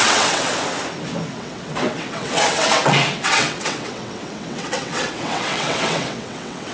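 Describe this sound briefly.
Rigid foam insulation board and a coroplast plastic panel being handled and moved on a tabletop: an irregular run of scrapes, rubs and light knocks.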